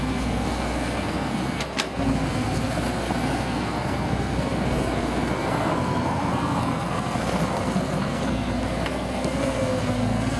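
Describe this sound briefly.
Caterpillar tracked excavator's diesel engine running steadily under load while it digs and lifts spoil and rock.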